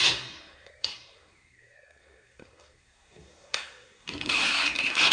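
DeWalt cordless impact driver driving a screw up into the closet door's top track, starting about four seconds in and getting louder near the end as it starts hammering. A couple of faint clicks come before it.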